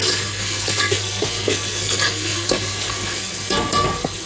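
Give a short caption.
Sliced onions and whole spices sizzling as they fry in a hammered aluminium pot.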